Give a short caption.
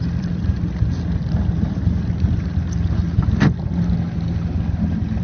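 Jet ski engine running steadily at low speed, a low hum.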